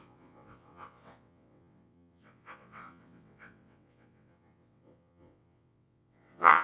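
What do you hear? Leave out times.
Two dogs nuzzling and licking at each other's faces, with soft breathing, snuffling and mouth sounds.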